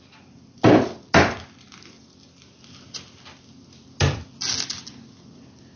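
An egg being cracked: two sharp knocks about a second in, another knock past the middle, then a brief crackle of shell being pulled apart.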